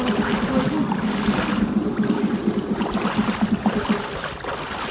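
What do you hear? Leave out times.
Floodwater flowing across a submerged road and bridge.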